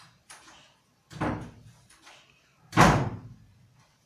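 Two sudden thuds about a second and a half apart, the second louder and briefly ringing, with a few faint ticks before them.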